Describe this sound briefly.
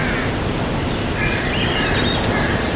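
Forest ambience: a steady bed of background noise with scattered bird chirps and calls.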